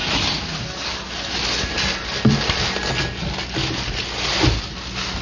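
White wrapping around a pair of children's shoes rustling and crinkling as a child pulls it out of the shoe box by hand, with a couple of soft thumps against the box.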